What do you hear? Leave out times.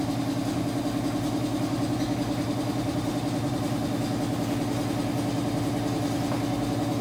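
Steady machine hum, a motor running at constant speed with an even, unchanging pitch.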